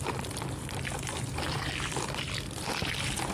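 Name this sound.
water pouring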